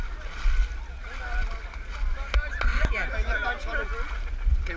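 Water sloshing and a low wind rumble on a small camera microphone, with three sharp knocks a little before halfway.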